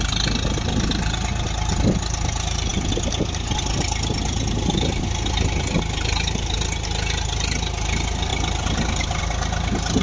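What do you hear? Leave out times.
Swaraj 742 XT tractor's three-cylinder diesel engine running steadily under load while it drives a rotavator through dry soil.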